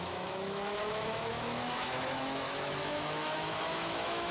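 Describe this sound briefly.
Single-turbo car engine making a full-throttle pull on a chassis dyno.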